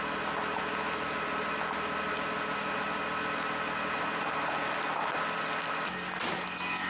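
A steady machine hum holding several even pitches, with one sharp knock about six and a half seconds in.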